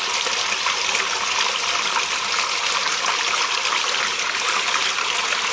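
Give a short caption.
Small stream flowing over rocks: a steady, even rush of water.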